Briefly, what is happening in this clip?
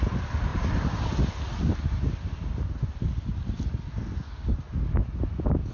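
Wind buffeting the phone's microphone, with a car passing on the road.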